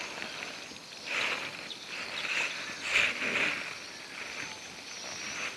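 Insects calling in short, repeated pulses every second or two, over a faint steady high tone.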